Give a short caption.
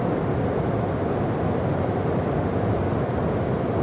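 Whitewater rapids rushing in a loud, steady, even wash of churning water.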